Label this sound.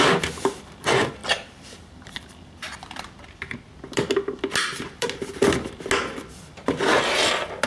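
hand rubbing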